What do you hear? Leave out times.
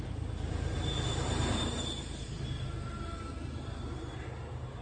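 MBTA commuter train departing.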